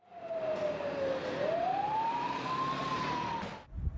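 A siren wailing over loud street noise: its pitch falls slowly, then rises and levels off. It cuts off suddenly near the end.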